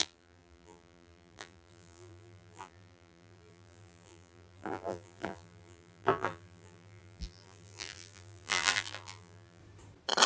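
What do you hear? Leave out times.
Handling noise: scattered short rustles, scrapes and clicks from plastic toy dishes, a toy fork and a plush toy being moved about.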